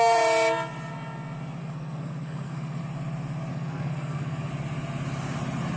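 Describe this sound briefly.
WDP4D diesel locomotive hauling an express passenger train, approaching and passing close by: its engine drone grows steadily louder.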